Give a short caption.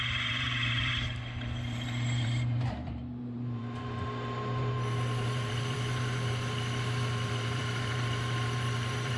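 Metal lathe running with its spindle turning steadily while a bronze sleeve is bored and turned, giving a steady motor hum and cutting noise.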